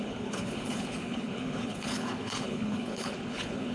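A few small clicks and taps from paper sticker sheets being handled, the sharpest about two and a half seconds in, over a low steady room hum.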